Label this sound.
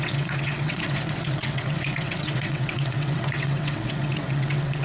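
frying food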